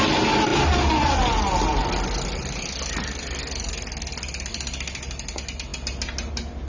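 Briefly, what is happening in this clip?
A 250 W 24 V e-bike motor kit driving the rear wheel, its whine rising and falling several times as the throttle is opened and closed.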